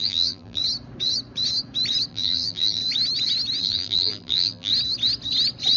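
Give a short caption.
Finch nestlings begging to be fed.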